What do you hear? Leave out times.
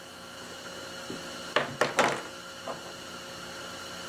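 Steady workshop hum with a few light clicks and taps of hands handling parts on a plastic kayak deck.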